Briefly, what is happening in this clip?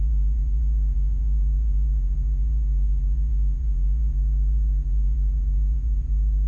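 A steady low hum with a faint high whine above it, unchanging throughout.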